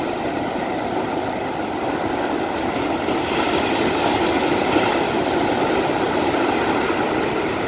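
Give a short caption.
Sea surf breaking on a beach: a continuous rush of waves, swelling and easing slightly.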